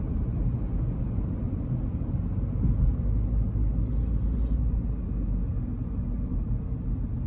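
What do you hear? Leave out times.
Road noise heard from inside a moving car: a steady low rumble of tyres and engine.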